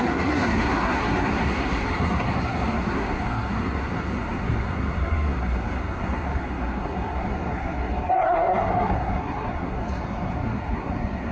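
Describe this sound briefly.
A yellow-and-blue electric commuter multiple unit passing along the tracks.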